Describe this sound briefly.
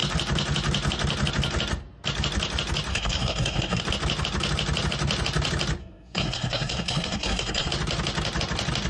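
1971 Royal Custom III manual portable typewriter (elite typeface) being typed on: rapid, even keystrokes as the typebars strike the platen, in four runs with short pauses between, the keys striking cleanly without sticking or skipping.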